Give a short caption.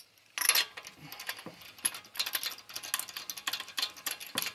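Lug nuts being spun onto wheel studs by hand: a run of quick, light metallic clicks and rattles.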